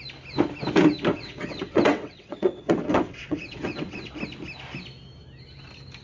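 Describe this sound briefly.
The sheet-metal cover of a Hypertherm Powermax 45 plasma cutter is lowered and worked back onto the chassis, giving scrapes, clunks and knocks.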